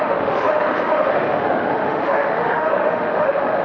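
Steady din of many voices and dogs barking, echoing through a large indoor hall.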